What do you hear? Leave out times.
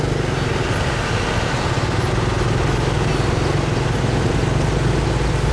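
Steady low rumble of a moving vehicle's engine and road noise.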